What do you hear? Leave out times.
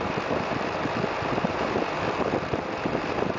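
Suzuki Burgman 650 maxi-scooter's parallel-twin engine running at a steady cruise, mixed with a constant rush of wind and road noise over the microphone.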